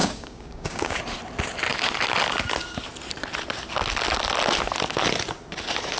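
Brown packing paper and tape being torn and crumpled by hand while a small wrapped bundle is unwrapped: irregular crinkling and crackling, louder about four and a half seconds in and again near the end.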